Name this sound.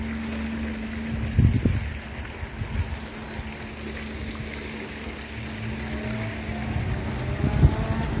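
wind noise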